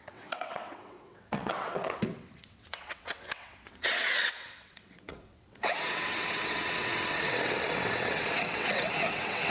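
Scattered clicks and knocks for about six seconds, then a hand-held drill starts abruptly and runs at a steady speed with an even motor whine. It is boring a 10 mm wood drill bit into Douglas fir.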